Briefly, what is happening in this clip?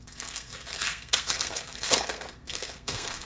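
Cellophane wrappers of Panini Prizm cello packs crinkling as the packs are torn open and the cards handled, in irregular bursts.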